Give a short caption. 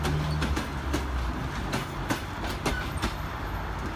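Passenger train coaches rolling past close by, their wheels clicking steadily over rail joints and welds.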